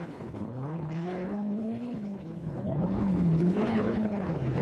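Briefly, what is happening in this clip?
Rally cars, a Lancia Delta Integrale and a Toyota Celica GT-Four, driven flat out on a gravel stage, the engine note climbing and dropping again and again with gear changes and lifts.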